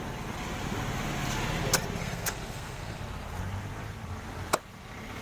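Butcher's cleaver chopping a country chicken on a wooden log chopping block: about five sharp knocks at uneven intervals, two close together near the end. A steady low rumble of road traffic runs underneath.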